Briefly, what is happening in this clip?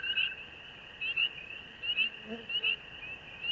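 Chorus of frogs calling at a lake at dusk.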